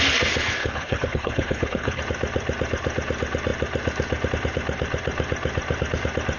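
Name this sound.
motorcycle exhaust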